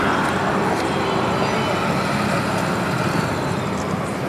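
Steady road traffic noise, an even rumble of passing vehicles.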